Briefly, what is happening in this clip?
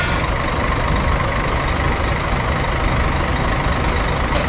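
A truck-mounted loader crane at work.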